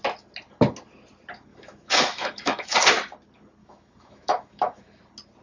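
Handling noise: a few sharp knocks, a dull thud about half a second in, and two short scraping rustles around two and three seconds in.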